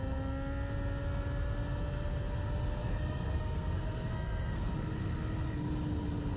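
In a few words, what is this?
motorcycle engine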